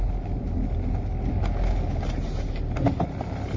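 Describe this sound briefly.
Steady low road and engine rumble of a car being driven, heard inside the cabin.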